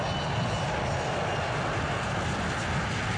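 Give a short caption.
Airliner engines running loud as the plane passes close, with a high steady whine over a building rush of engine noise.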